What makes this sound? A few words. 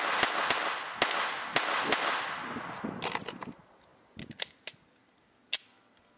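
rifle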